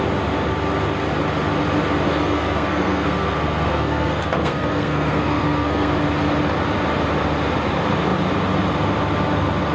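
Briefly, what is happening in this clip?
The high-speed catamaran's diesel engines running steadily, a loud even machinery noise with a constant hum that does not rise or fall.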